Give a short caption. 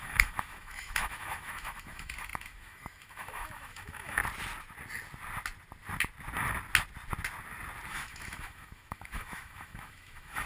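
Ski boot buckles being clamped shut and ski gear being handled: a long string of sharp clicks and knocks over rustling, with muffled voices now and then.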